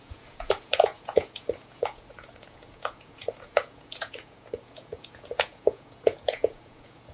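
Spatula folding thick, creamy cheesecake batter in a metal mixing bowl: a run of short, irregular clicks and smacks that stops about six and a half seconds in.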